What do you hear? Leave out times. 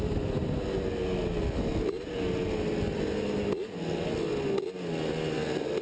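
Vintage three-wheeler ATV's engine at race pace, heard from on board, revving up and down.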